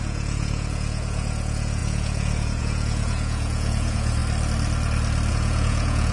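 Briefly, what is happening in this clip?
Diesel farm tractor engine running steadily while working through mud.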